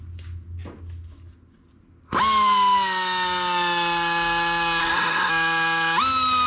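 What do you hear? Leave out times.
Air drill drilling through aluminium parts in four runs.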